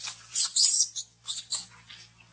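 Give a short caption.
Dry leaf litter rustling and crunching under moving macaques.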